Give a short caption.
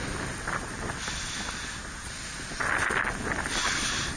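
Indistinct voices, faint and brief, over wind noise on the microphone.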